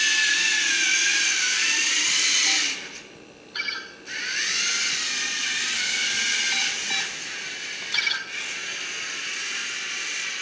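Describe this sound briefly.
LEGO Mindstorms NXT servo motors and their gear trains whining as the NXT 2.0 race car drives and steers, the whine rising and falling in pitch with motor speed.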